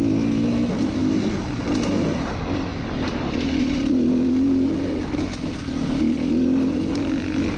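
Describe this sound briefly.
Dirt bike engine heard close from on board as the bike is ridden off-road, its revs rising and falling with the throttle, with knocks and rattles as it rides over rough ground.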